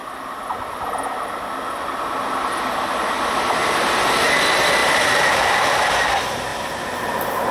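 Two coupled electric locomotives running light pass by on the rails: the rolling noise of wheels on track grows to its loudest around the middle, with a thin high whine for a few seconds at the peak, then fades as they go away. A sharp click comes near the end.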